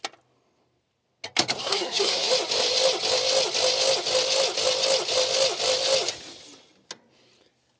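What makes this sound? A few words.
engine cranking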